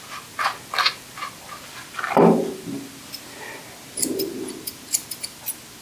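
Curved grooming scissors snipping the long hair around a golden retriever's paw, a quick run of small crisp snips in the second half. Before that come a few light clicks and one louder knock about two seconds in.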